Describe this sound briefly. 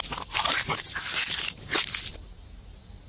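Clear glossy slime squeezed and stretched between the fingers: sticky crackling and popping.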